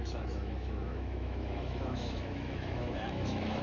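A faint, off-microphone voice over a steady low outdoor rumble that eases off about two and a half seconds in.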